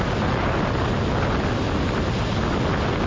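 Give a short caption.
Motorcycle cruising at highway speed: a loud, steady rush of wind over the microphone mixed with engine and road noise, heaviest in the low end.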